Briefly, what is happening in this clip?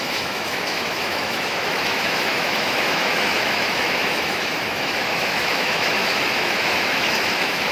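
Rain falling steadily, an even hiss of water with no break.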